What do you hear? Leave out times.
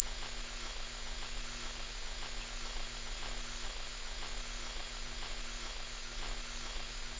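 A pure 7881 Hz sine-wave test tone: a single steady high-pitched whistle held at constant level, with nothing else.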